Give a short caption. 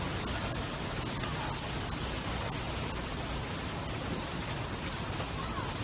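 Storm-force wind and heavy driving rain: a steady, dense rushing noise as the gale lashes trees and paving.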